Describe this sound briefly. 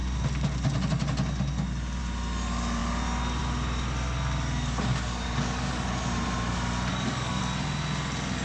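Compact tractor's diesel engine running steadily while it moves dirt and brush with its front loader.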